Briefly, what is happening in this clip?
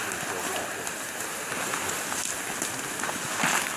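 Soldiers moving on foot through grass and ferns: gear and vegetation rustling, many sharp clicks and snaps scattered throughout, and low voices.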